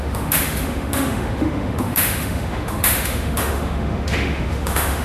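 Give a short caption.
Table tennis rally.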